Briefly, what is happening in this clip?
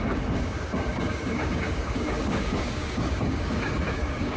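Tokyo Metro Tozai Line electric commuter train running into the station: wheels clacking rhythmically over the rail joints.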